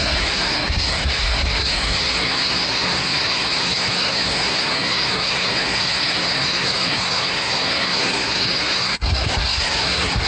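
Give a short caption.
Steady rushing outdoor noise.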